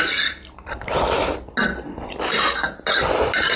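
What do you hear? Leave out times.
Spicy instant noodles being slurped off a metal fork, with the fork scraping and clinking on a ceramic plate.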